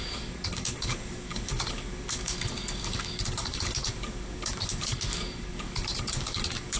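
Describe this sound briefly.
Typing on a computer keyboard: faint irregular key clicks over a low steady hum.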